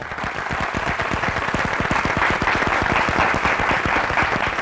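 Applause from an audience: many hands clapping, starting abruptly and swelling within about half a second, then holding steady.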